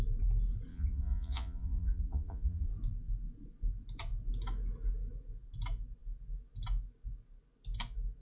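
Scattered sharp clicks of a computer mouse and keyboard, about a dozen at irregular intervals, over a low steady rumble.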